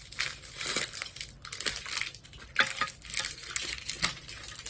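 Plastic candy wrapper crinkling as it is pulled open and a red candy strip is drawn out of it: a run of irregular crackles.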